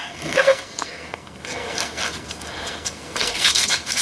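Sandpaper rubbing on the wooden spokes of a Model T wheel in a few quick strokes near the end, after a mostly quiet pause. A brief pitched sound comes about half a second in.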